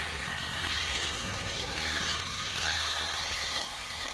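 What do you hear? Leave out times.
Premier One electric sheep-shearing clippers running steadily, the comb and cutters buzzing as they shear through a ram's fleece.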